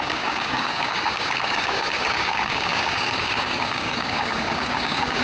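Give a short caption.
A LEGO train running on plastic track, heard from a camera riding on the train: a steady motor whir with a fast rattle and click of wheels and couplings.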